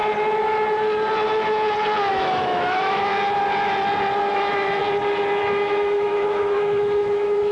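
Racing outboard motors, among them a V4, running flat out on race boats: a steady high-pitched whine whose pitch sags briefly about two seconds in and then comes back up.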